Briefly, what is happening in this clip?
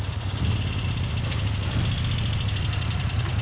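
A motorcycle engine running steadily at a low, even idle.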